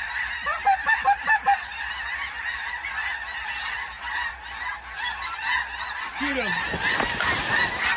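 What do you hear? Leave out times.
A large flock of snow geese calling, a steady din of honking with loud bursts of rapid, evenly spaced calls now and then.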